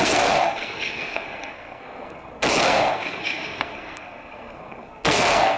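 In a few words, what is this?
rifle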